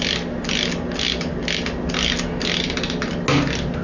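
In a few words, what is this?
ratchet wrench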